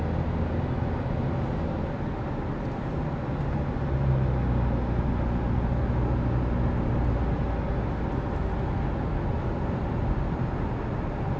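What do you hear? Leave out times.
Car interior noise while driving.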